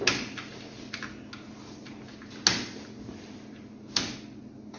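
Three sharp knocks about a second and a half apart, with lighter clicks and ticks between them, from handling and keying at an office desk, over a faint low hum.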